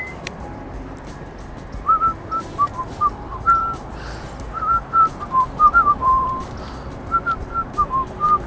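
A person whistling a tune: a run of short notes, some sliding up or down, starting about one and a half seconds in.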